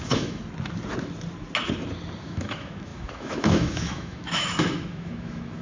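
Loaded barbell with rubber bumper plates being handled and shifted: four sharp knocks and clanks of plates and bar, the loudest about three and a half seconds in, the last with a brief metallic ring.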